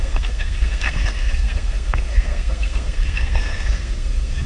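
A kayak moving over calm water: a steady low rumble with a few scattered small clicks and splashes.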